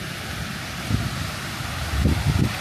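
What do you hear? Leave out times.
Park fountain jets spraying and splashing into a pool.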